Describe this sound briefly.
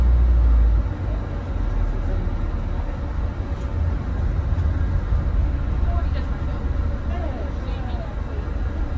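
Sound inside a moving double-decker bus on the upper deck: steady engine and road rumble.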